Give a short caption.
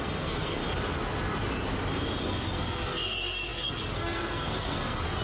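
Steady street traffic noise: the rumble of passing vehicles.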